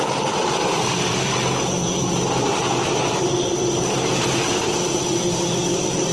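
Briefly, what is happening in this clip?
Industrial brush sanding machine running steadily: its motors hum and its rotary sanding brushes spin, with a thin high whine above the broad machine noise.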